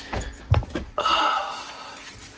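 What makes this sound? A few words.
handling noise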